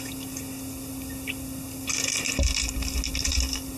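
Small clicks and rustles of hands working at a fly-tying vise, with one dull bump about halfway through, over a faint steady hum.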